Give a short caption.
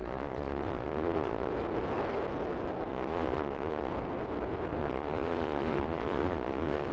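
Steady rushing wind noise over the microphone, even throughout, with no engine tone.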